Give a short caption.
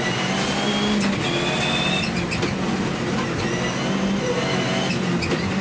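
Onboard sound of a rallycross Supercar racing flat out: the engine revs up and down again and again as it accelerates, shifts and lifts through the corners, with a few sharp cracks.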